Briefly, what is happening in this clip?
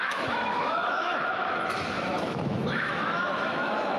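Badminton play in a large indoor hall: sharp hits of rackets on the shuttlecock and thuds of players' feet on the court, over continuous crowd voices and calls.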